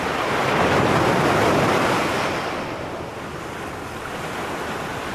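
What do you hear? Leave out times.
Small waves breaking and washing up a sandy beach.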